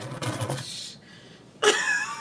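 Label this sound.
laughter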